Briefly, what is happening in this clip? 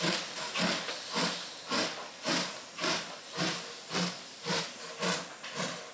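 Finnish Hr1 'Ukko-Pekka' steam locomotive No. 1009 working.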